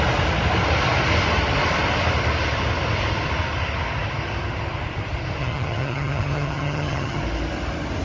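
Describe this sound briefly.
Airbus A320-214 airliner's jet engines during landing, with a steady jet roar and a high fan whine that slowly falls in pitch.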